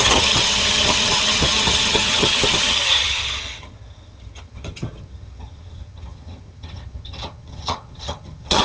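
Cordless drill running steadily on a mounting bolt for about four seconds, then stopping. Light handling clicks follow, with two sharp knocks near the end.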